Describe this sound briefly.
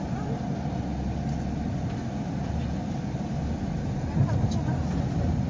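Steady low rumble of a motor vehicle engine running, with street traffic noise and a few small knocks.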